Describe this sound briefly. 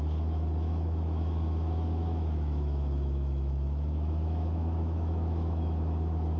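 Mobility Dipper 4x4 loader's engine running loud and steady under way.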